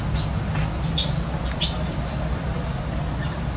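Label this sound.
monkey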